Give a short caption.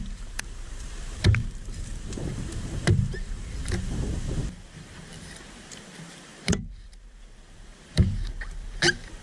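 A restored vintage Evansville axe chopping into a small tree trunk.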